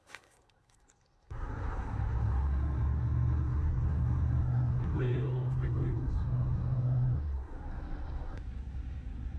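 A few faint clicks, then a steady low drone of a Dodge Dakota pickup's engine and road noise, heard from inside the cab as it drives towing a loaded car trailer. The drone eases off near the end.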